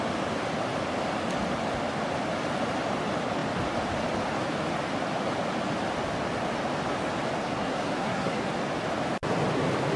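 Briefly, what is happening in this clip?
Fast-flowing river rushing over rocks and rapids, a steady full rush of water.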